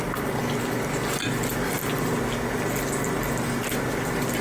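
A fork flaking a cooked salmon fillet on a ceramic plate, with two faint clicks of the fork against the plate in the first second and a half, over a low steady hum.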